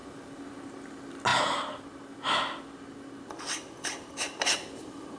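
Handling noise from a screw-on camera add-on lens on a stone countertop: a knock a little under one and a half seconds in, a short rush of noise, then several short rasping scrapes as the lens is rubbed and worked by hand.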